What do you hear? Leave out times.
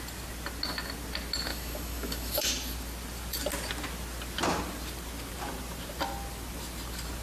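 Scattered light metallic clicks and taps of small tools and parts being handled while piston pins and their retaining clips are fitted to the pistons.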